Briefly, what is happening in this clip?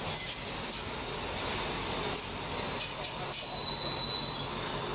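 Passenger train wheels squealing on the rails in a high, steady tone over the rumble of the moving train.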